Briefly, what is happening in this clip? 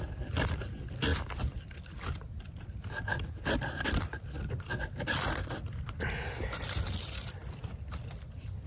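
Ferro rod struck with the spine of a Mora Eldris knife.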